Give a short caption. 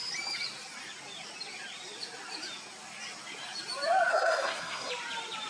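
Birds calling outdoors.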